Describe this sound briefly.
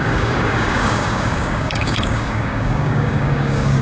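A distant engine running steadily.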